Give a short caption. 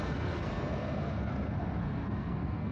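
Jet airliners passing low overhead on landing approach.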